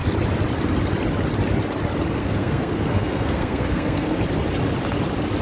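Water from a tiered cascade fountain running steadily down its stepped sides, heard as an even rushing.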